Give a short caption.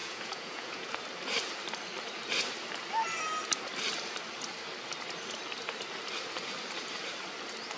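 Rain falling on forest foliage: a steady hiss with irregular drips and patters on leaves and branches.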